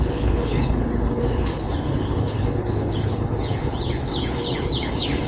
Soundscapes > Nature
Birds singing with distant jets and quiet air.